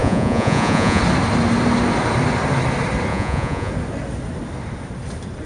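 A semi-truck drives past on a snowy street, its diesel engine and tyres making a steady rushing drone with a low engine note. The sound fades from about one and a half seconds in as the truck pulls away.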